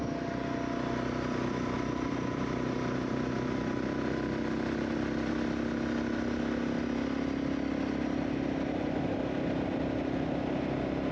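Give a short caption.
Motorcycle engine running steadily at cruising speed while riding, an even hum with little change in pitch.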